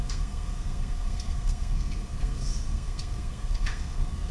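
Pen writing on paper: a few short, faint scratching strokes over a steady low hum.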